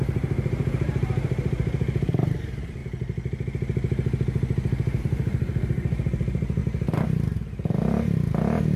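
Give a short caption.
Bajaj Dominar 400's single-cylinder engine running through a new Yoshimura carbon slip-on muffler.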